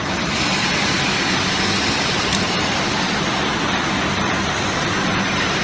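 Axle journal turning and burnishing (AJTB) machine running steadily, turning a railway wagon wheelset while burnishing rollers work the axle journal. A dense, even machine noise with a steady low hum.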